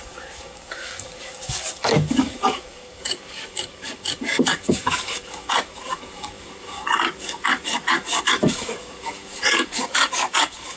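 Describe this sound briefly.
Scissors snipping through quilt batting in short, irregular cuts, with soft rubbing as the batting is handled and pulled away. Faint.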